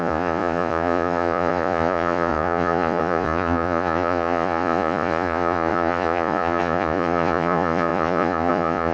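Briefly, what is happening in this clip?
Battery-electric steam-outline locomotive climbing a 4% grade under throttle. Its Phoenix sound card plays steady, rhythmic steam-exhaust chuffing over the noise of its wheels on the rails.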